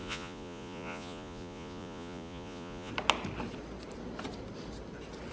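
Handling noise from gloved hands pressing plastic door trim into its rubber seal: a few light taps and clicks, with one sharper click about three seconds in, over a low steady hum.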